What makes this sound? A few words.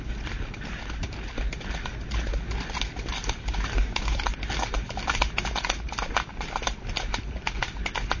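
horse hooves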